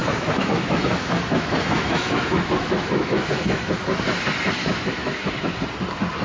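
Steam locomotive working in a railway yard: a steady rhythm of soft beats, about four a second, over a hiss of steam, fading a little towards the end.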